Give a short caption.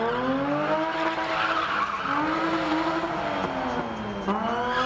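BMW E30 engine held at high revs while the car spins, the rear tyres screeching continuously.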